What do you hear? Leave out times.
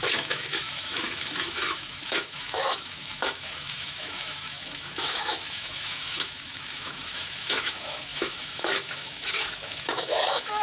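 Rice stir-frying in a stainless steel wok: a steady sizzle with irregular scrapes and clanks of a metal spatula against the pan.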